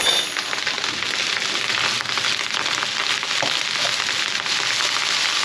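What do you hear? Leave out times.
Chopped cabbage sizzling as it is stir-fried in a frying pan.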